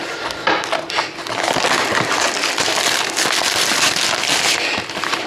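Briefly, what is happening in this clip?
Plastic shrink-wrap and card-pack wrappers crinkling and tearing in irregular bursts as trading card packs are opened, with cards rustling and sliding in the hands.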